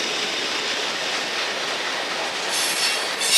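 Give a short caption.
Empty covered hopper cars of a freight train rolling past steadily, with wheels clattering over the rail and several spells of high wheel squeal.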